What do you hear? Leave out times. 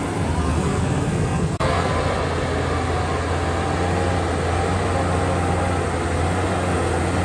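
Shantui crawler bulldozer's diesel engine running steadily under load as the blade pushes a heap of soil and rock, with a steady high whine over the low engine note.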